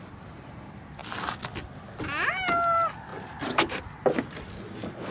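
A young child's high squeal, about a second long, rising in pitch and then held on one note, among a few short scuffs and knocks.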